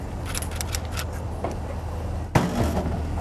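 Light metal clicks and rattles as a wire cage trap is handled at an animal control truck's side compartment, then one loud bang about two seconds in as the compartment door is pushed shut. A low steady hum runs underneath.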